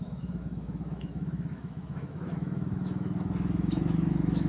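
Small motorcycle engine running and drawing closer, its steady pulsing hum growing louder through the second half.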